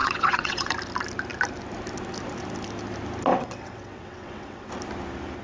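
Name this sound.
pouring liquid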